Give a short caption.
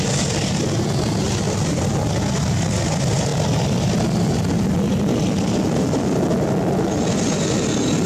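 F-35B's F135 jet engine and shaft-driven lift fan roaring steadily as the jet holds a vertical hover.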